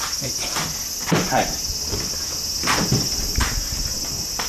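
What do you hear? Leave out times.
A steady, high-pitched chorus of insects chirring.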